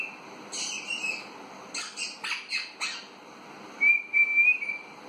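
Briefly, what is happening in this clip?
Young Alexandrine parakeet whistling: a string of short, wavering whistled notes, broken now and then by a few short, harsher calls.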